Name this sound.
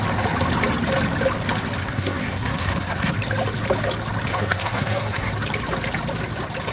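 stream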